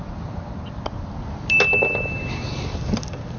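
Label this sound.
golf cup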